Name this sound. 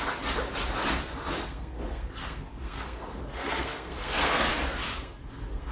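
grappling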